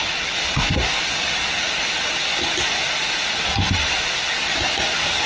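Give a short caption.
Scattered clicks of a computer mouse and keyboard while bones are rotated and moved in 3D software, about a dozen at uneven intervals, several in quick pairs.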